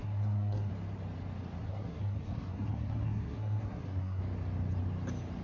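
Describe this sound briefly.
Car engines running at low speed: a steady low hum whose pitch shifts a little as the vehicles move slowly.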